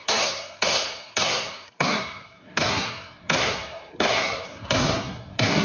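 Hammer blows on a steel rebar stake, driving it into the ground as a dome anchor. The strikes come steadily, about one and a half per second, each with a brief metallic ring.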